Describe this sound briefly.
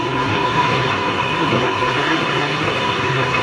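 Stationary woodworking machine running steadily and cutting a rough hardwood board.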